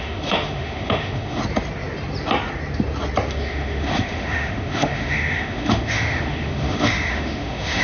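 Kitchen knife slicing red onion on a wooden chopping board: irregular sharp taps of the blade striking the board. A bird calls several times in the background from about halfway.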